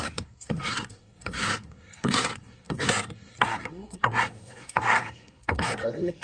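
Rasping scrape strokes, about two a second, of a scraper worked against a large iron pan (karahi) as thick, freshly boiled jaggery syrup is emptied from it into a tray.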